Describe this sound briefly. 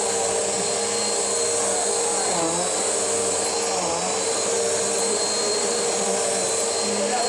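Bissell upright bagless vacuum cleaner running steadily while it is pushed over a rug, its motor giving a constant whine over a full rush of suction noise.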